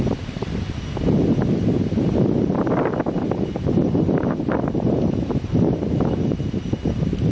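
Wind blowing on the camera microphone: a loud, uneven noise that rises and falls, heaviest in the low end.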